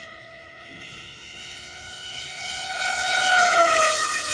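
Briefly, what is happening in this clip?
Brushless electric motor and propeller of a WildHawk foam RC airplane whining at a high, steady pitch in flight.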